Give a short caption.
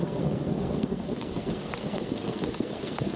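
Heavy rain pelting a paved surface and rainwater running along the ground, a steady splashing hiss dotted with sharp drop splats.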